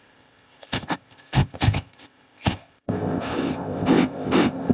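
Metal-edged pet hair remover scraped across fabric and carpet pile, a raspy rub with each stroke. A few separate strokes come first, then a steady run of about two strokes a second over a low hum.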